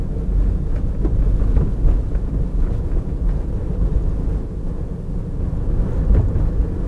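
Steady low rumble of a car driving in traffic, heard from inside the cabin: engine and road noise picked up by a dashcam's microphone.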